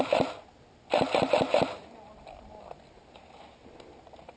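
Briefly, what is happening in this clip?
Airsoft electric rifle firing two full-auto bursts.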